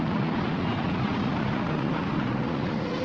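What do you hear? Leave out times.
Solid-propellant rocket motor of a Pershing missile firing.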